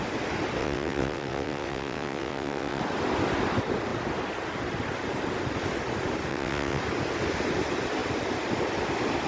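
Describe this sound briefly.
Ocean surf breaking and washing up a sandy beach, a steady rushing wash of waves.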